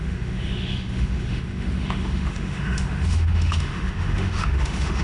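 Cardboard box flaps and paper wrapping being handled: scattered light rustles and taps as a camera is worked out of its packaging, over a low steady rumble.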